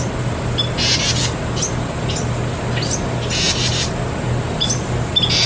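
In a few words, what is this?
wren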